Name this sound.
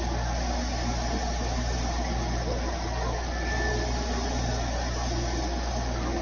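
machine hum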